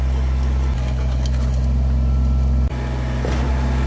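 Kubota BX23 compact tractor-loader-backhoe's three-cylinder diesel engine running steadily while its backhoe digs a trench. The sound dips briefly about three seconds in.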